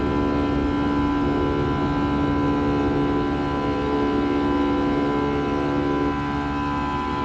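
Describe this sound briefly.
Cabin sound of an Airbus A320-214's CFM56 turbofan engines at take-off thrust during the initial climb.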